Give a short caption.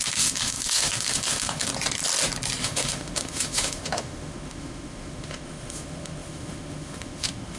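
Plastic-foil wrapper of a Panini Prizm trading card pack crinkling and tearing as it is opened.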